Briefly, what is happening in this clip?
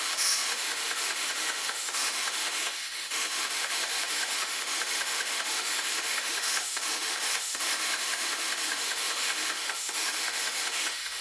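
Spirit box sweeping radio stations, giving out a steady wash of static hiss through a small handheld speaker, with a few brief dips in the noise.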